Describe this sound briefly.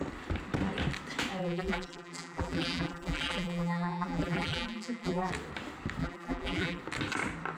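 Clear plastic storage box being handled and arranged by hand, giving many irregular knocks, taps and clunks against the plastic.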